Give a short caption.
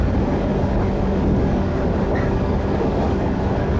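Running noise heard inside a Shinano Railway electric train at speed: a steady rumble of wheels on rail with a constant low hum.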